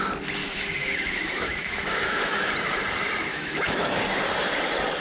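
Spinning reel being cranked steadily during a lure retrieve: a soft, even whir of the reel's gears, with a single click a little under four seconds in.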